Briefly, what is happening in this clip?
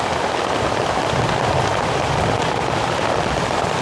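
Steady rain falling, a continuous hiss thick with the fine ticks of individual drops, unchanging throughout.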